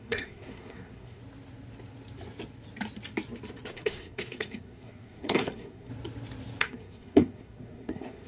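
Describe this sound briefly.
Intermittent rubbing and scraping of hands working with paper and craft materials on a tabletop.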